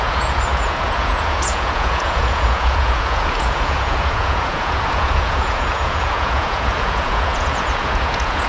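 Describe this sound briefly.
Footsteps of a hiker walking a forest path in autumn, over a steady rushing background noise, with a few faint, short, high bird chirps.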